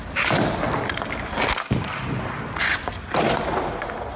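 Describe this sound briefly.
Ice hockey shooting drill: a hockey stick repeatedly slapping and snapping pucks off the ice at irregular intervals, with skate blades and the stick blade scraping the ice between shots.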